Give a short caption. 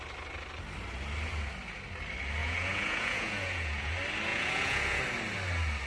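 Chevrolet Captiva's common-rail diesel engine revved several times from idle, its pitch rising and falling with each blip. It sounds rough, and the mechanic puts this down to a fouled fuel system from running on biosolar.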